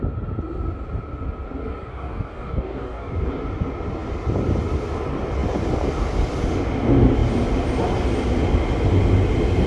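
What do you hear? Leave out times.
Tokyo Metro 7000 series train with Hitachi IGBT-VVVF drive pulling into the platform and braking to a stop: wheel and motor noise swells, the motor whine falls in pitch as it slows, with high brake and wheel squeal.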